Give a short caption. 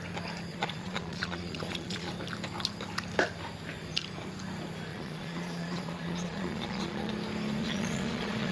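Close-up eating sounds: a person chewing papaya salad and noodles and smacking his lips.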